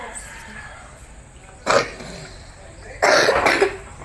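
Coughing: one short cough about two seconds in, then a longer, louder burst of coughing near the end.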